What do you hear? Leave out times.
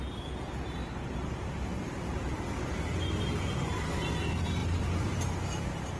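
Road traffic going past.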